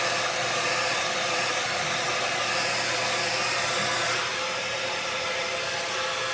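Rusk Deep Shine hair dryer, concentrator nozzle off, blowing steadily while drying hair. The level dips slightly about four and a half seconds in and dies away just before the end.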